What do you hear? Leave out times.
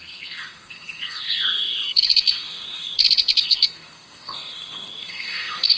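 Green bee-eaters calling.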